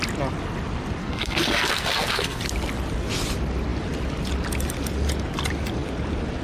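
Shallow river water splashing and lapping close to the microphone as a just-caught asp is let go, with a louder splash about one and a half seconds in, over a steady low rumble.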